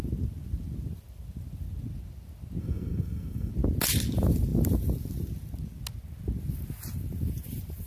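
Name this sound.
gunshot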